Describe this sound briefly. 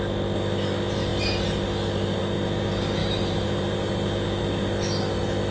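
Aquarium air pump humming steadily.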